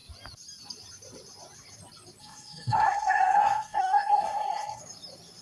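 A bird's loud two-part call about two and a half seconds in, the second part falling in pitch, over faint high chirping of insects and small birds.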